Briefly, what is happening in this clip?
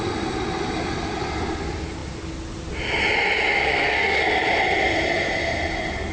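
A woman breathing audibly in time with slow yoga movements.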